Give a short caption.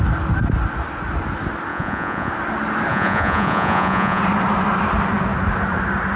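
Road traffic passing by.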